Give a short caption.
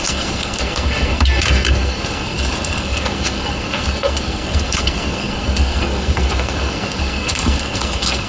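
Scattered small clicks, taps and rustles of enamelled copper winding wire and a hand tool against an angle-grinder armature being hand-rewound.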